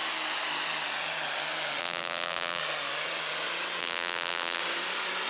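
A John Deere pro stock pulling tractor's turbocharged diesel runs flat out under load as it pulls the sled. It makes a loud, steady drone that rises slightly in pitch. Near the end the sound drops off sharply as the engine comes off full power.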